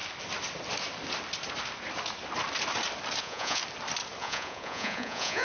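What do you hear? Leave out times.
Horse walking on soft sand arena footing, its hooves making irregular dull thuds and knocks, with indistinct voices at times.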